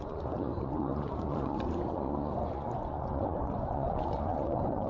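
Jet noise from a CF-18 Hornet's twin General Electric F404 turbofans as it manoeuvres in flight: a deep, steady rush of sound with no clear pitch, growing a little louder near the end.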